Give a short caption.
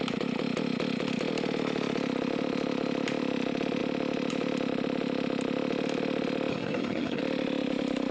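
Two-stroke chainsaw engine running loud and steady at high speed, its pitch wavering slightly under load.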